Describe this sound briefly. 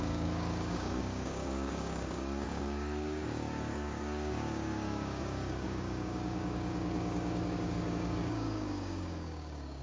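Turbocharged twin-cylinder Briggs & Stratton lawn tractor engine, fed through a blow-through motorcycle carburetor, running steadily.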